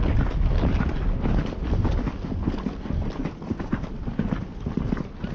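Hoofbeats of a ridden horse, a run of irregular strikes over a steady low rumble.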